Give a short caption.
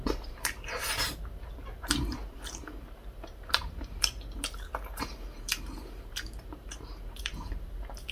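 Chewing curry rice close to the microphone, with many short clicks of a metal spoon against a stainless steel bowl as he scoops.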